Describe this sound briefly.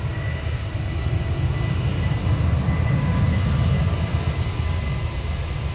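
Jet airliner engines drawing nearer: a low rumble that grows steadily louder, with a high steady whine over it.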